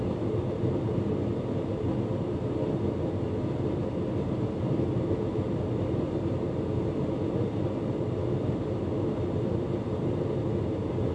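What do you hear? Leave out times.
Hotpoint Ultima S-Line tumble dryer running a drying cycle: steady hum and whoosh of the motor, fan and turning drum.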